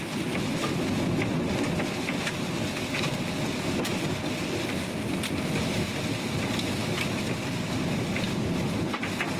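Hail pelting a car's roof and windshield, heard from inside the cabin while driving: a dense, steady clatter with sharper cracks from individual stones.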